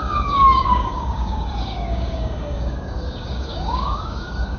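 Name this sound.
angle grinder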